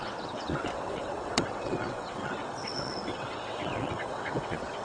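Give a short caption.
Great blue heron nestlings calling at the nest: a rapid run of short, clattering calls, repeated throughout, over a steady background hiss.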